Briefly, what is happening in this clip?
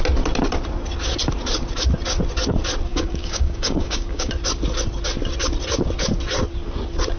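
A large kitchen knife striking rapidly into a hand-held green papaya, shredding it for papaya salad: a dense run of crisp taps with a few short pauses.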